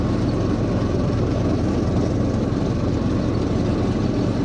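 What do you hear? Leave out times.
John Deere Z225 zero-turn riding mower's 17.5 horsepower Briggs & Stratton engine running steadily with the cutting blades engaged, mowing grass.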